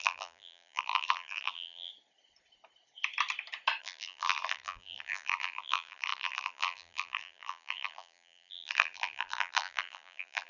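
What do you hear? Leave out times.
Typing on a computer keyboard.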